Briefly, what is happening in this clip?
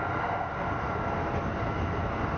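Kintetsu 1810 series electric train (motor car Mo 1826) running between stations, heard on board: a steady rumble of wheels on rail with a high whine from the motors and gearing.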